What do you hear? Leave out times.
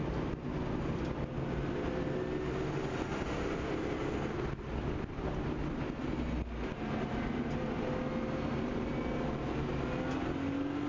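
BMW 325i straight-six engine under hard driving, heard from inside the cabin over road and wind noise. Its pitch climbs and falls with the revs.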